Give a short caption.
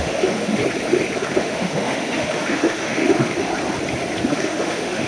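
Shallow mountain stream rushing and gurgling over rocks, a steady faint flow of water.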